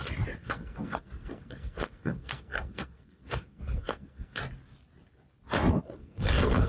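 Bamboo sushi rolling mat being rolled and pressed around a sushi roll: irregular light clicks of the wooden slats, with two longer rubbing sounds about five and a half and six and a half seconds in.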